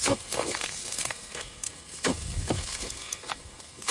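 Oil palm harvesting chisel on a long wooden pole chopping into the base of a low palm below the fruit bunch: a string of sharp strikes, roughly one a second, with smaller ticks between.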